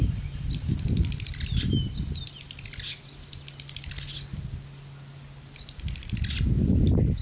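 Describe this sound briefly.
Tree swallows giving bursts of rapid clicking mixed with short chirps, the clicking that seems to be the pair's signal to begin mating. Low fluttering bursts of wing-flapping come in between.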